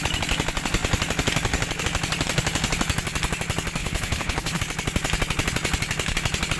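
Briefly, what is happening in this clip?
Tubewell diesel engine running steadily with a fast, even chugging, over water gushing from the outlet pipe into the irrigation channel.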